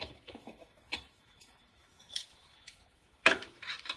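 Light clicks and knocks of a TV circuit board being handled and turned on the workbench: a few scattered taps, with the loudest knock about three-quarters of the way through.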